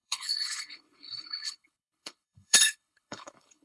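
Metal spoon scraping and clinking against a ceramic bowl during eating: two scrapes with a faint ringing tone in the first two seconds, then a few sharp clinks, the loudest just under three seconds in.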